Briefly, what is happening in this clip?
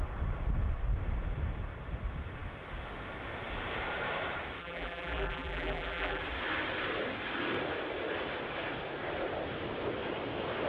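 Jet airliner's engines at take-off power.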